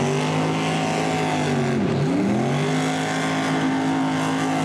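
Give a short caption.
Lifted mud trucks' engines running hard at high revs while their tires churn through a mud and water bog.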